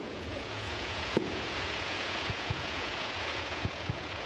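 Fireworks display: a few sharp bangs of bursting shells near the start, another about a second in and a couple near the end, over a continuous crackling hiss.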